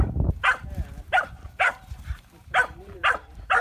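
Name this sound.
dog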